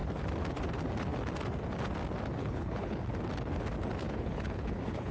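Strong wind buffeting the phone's microphone: a steady low rumble with frequent crackles.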